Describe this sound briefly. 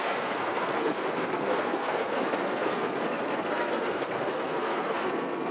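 Steady rushing noise of wind and water by the shore, with no engine tone or other distinct sound standing out.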